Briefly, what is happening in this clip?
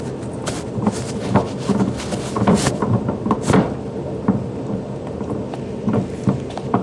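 A pet gnawing on a chew bone close to the microphone.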